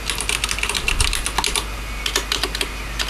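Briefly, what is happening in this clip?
Touch-typing at about 65 words a minute on a Leopold FC750R tenkeyless mechanical keyboard with Cherry MX Brown tactile switches and PBT doubleshot keycaps.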